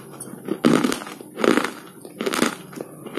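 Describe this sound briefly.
Close-up biting and chewing of dry, brittle clay chunks: a long run of sharp, irregular crunches.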